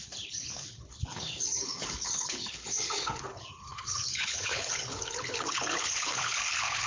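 Chickens clucking while they feed. About four seconds in, water starts pouring steadily from a plastic bucket into a shallow clay dish.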